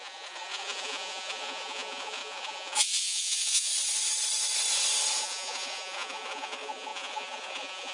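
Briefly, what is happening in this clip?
An electric multiple-unit commuter train pulling into the station.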